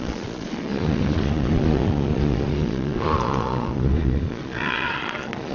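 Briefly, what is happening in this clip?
Wind buffeting the microphone with a heavy, uneven low rumble, over surf washing on the rocks.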